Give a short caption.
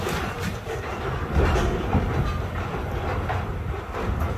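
Excavator demolishing a wood-frame house: repeated loud crashes of breaking debris over the running machine.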